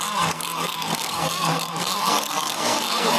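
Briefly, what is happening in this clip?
Engines of radio-controlled racing boats running flat out, their pitch swooping up and down as the boats speed past and turn.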